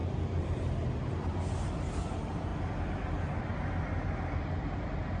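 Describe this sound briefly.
Steady low rumble of an idling diesel truck engine.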